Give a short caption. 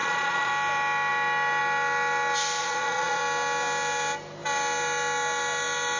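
Ranikhet Express locomotive's multi-tone air horn sounding as the train runs through a station without stopping.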